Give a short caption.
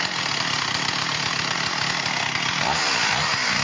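Modified Stihl MS 440 two-stroke chainsaw at full throttle cutting into a large fir trunk.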